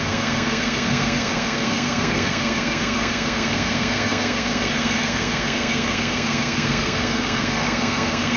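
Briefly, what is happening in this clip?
Water flowing in a steady stream into a stainless-steel tank of water, a constant splashing rush with a steady hum underneath.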